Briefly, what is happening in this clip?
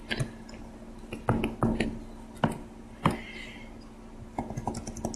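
Irregular light clicks and taps of computer input devices (mouse, keyboard and drawing pen) over a steady low hum.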